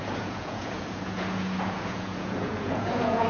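Footsteps on a hard stone floor, a few scattered sharp taps, with a faint steady low hum in the middle.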